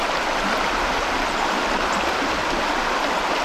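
Steady rushing of a flowing trout stream.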